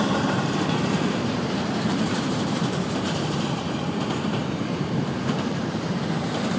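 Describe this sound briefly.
CSX double-stack intermodal freight train's container well cars rolling steadily past: continuous rumble and clatter of steel wheels on the rails, with repeated clicks over the rail joints.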